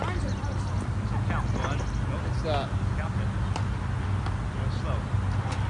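Distant voices of children and adults calling across a baseball field. A few sharp knocks come through: one at the start, one near the middle and one near the end. A steady low rumble runs beneath.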